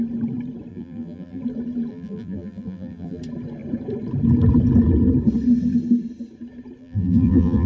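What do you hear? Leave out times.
Scuba divers breathing through their regulators, heard underwater.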